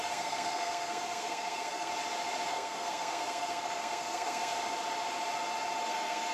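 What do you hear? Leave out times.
JR East E235-series electric train running along a station platform: a steady rumble of wheels and traction motors.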